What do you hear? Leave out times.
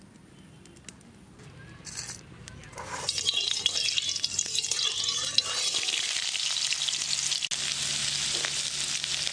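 Cubed potatoes frying in hot mustard oil in a metal kadai, sizzling steadily as a metal spatula stirs them.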